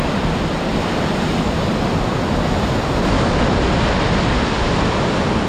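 Sea surf washing onto a beach, a steady rushing noise, with wind on the microphone.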